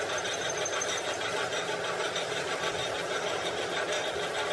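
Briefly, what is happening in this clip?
An engine or motor running steadily with a fast, even pulse.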